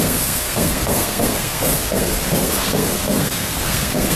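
Marker pen writing on a whiteboard: a run of short, faint strokes, about two or three a second.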